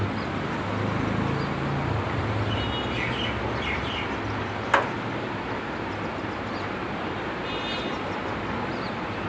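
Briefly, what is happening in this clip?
Short, high bird chirps and peeps in scattered clusters over a steady background hum and hiss, with one sharp tap late on.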